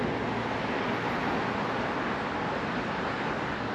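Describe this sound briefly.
Street traffic: cars passing on a road over a steady outdoor hiss.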